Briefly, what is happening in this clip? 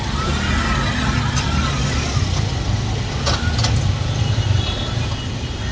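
Steady low rumble of passing street traffic, with a few sharp clicks of a knife striking the cutting surface as fruit is sliced.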